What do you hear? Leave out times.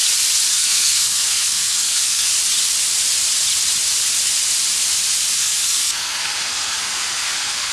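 Water falling in thin streams and splashing down the wet log crib of a water mill's wooden flume, a steady hiss like rain.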